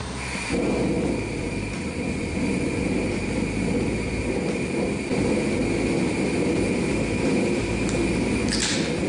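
Propane gas forge burner lighting about half a second in, then running steadily: a rushing gas flame with a thin, high, steady whistle over it. A short swish near the end.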